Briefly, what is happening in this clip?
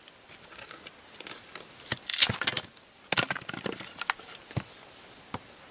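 Dry wooden boards being pulled apart and dropped: irregular sharp knocks, cracks and clatters of wood on wood, some coming in quick bunches.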